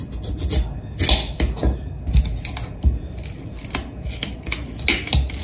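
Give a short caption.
Small kitchen knife cutting through crisp celery stalks.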